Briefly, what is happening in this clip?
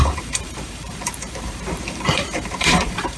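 Sharp clicks from wire strippers being worked and handled.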